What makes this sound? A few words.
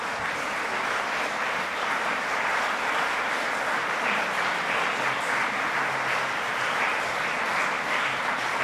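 applause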